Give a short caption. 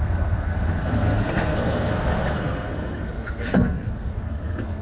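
Dump truck engine running while the raised bed tips a load of soil out through the open tailgate, the earth sliding and spilling onto the pile.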